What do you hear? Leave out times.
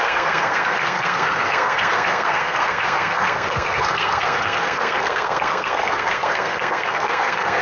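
A large crowd applauding: dense, steady clapping.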